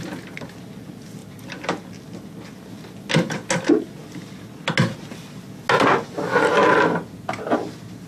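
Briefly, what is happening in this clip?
Large screwdriver jammed in the keyway of a Cyberlock puck-lock cylinder held in a steel bench vise, being twisted and levered to force the cylinder round: scattered metal clicks, knocks and short scrapes.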